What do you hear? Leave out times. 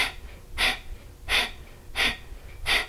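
A woman doing breath of fire, a yogic breathing exercise.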